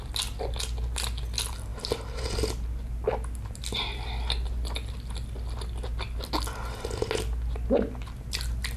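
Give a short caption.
Close-miked chewing of mouthfuls of rice bibimbap: many small, sharp, wet clicks and crunches in an irregular run, over a steady low hum.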